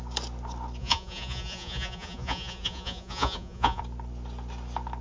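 Cardstock being folded and pressed into a small box by hand: a few faint, soft clicks and paper rustles over a steady low hum.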